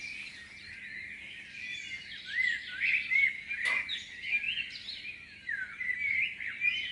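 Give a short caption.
Dawn chorus of songbirds.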